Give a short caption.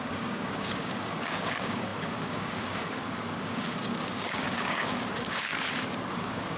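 A knife sawing through crisp, crumb-coated deep-fried toast croquettes on a metal counter, in irregular crunching strokes.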